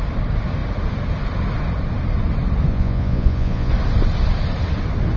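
Strong surf breaking on a rocky shore, a continuous rushing wash of waves, with wind buffeting the microphone. A brighter hiss of foam swells briefly about three and a half seconds in.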